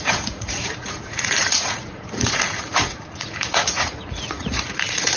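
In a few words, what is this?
slime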